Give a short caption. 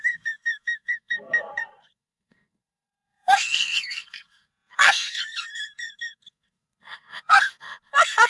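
Women laughing in high-pitched, breathy bursts of rapid repeated 'ha' sounds, each trailing off.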